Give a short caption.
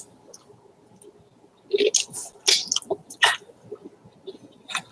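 Close-miked chewing of crunchy food.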